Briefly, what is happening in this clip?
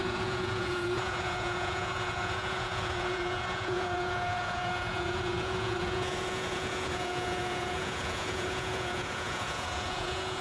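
An electric power tool's motor running steadily with a whine.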